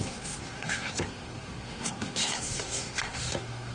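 Tarot cards being dealt one onto another: faint slides and light taps of card on card, several scattered through.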